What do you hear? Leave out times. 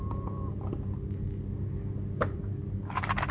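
Hard plastic toy pieces being handled: scattered single clicks.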